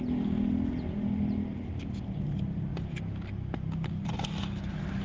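An engine running steadily, its pitch stepping slightly up and down, with scattered light clicks.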